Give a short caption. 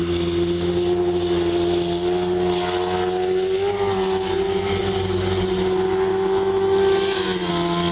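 Quad-rotor turbocharged rotary engine of a jet sprint boat idling steadily.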